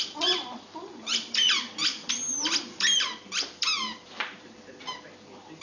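Patterdale terrier whining and squealing in a rapid, irregular string of high-pitched cries, many sliding down in pitch and a few held longer: a dog desperate for a ball that another dog is holding.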